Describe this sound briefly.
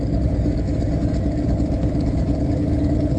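Suzuki DT40 two-stroke outboard motor running at a steady speed with an even, unchanging pitch as the boat moves along.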